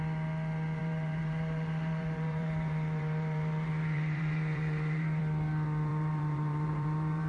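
Ski-Doo 850 two-stroke snowmobile engine running at a steady, unchanging pitch, held at constant throttle.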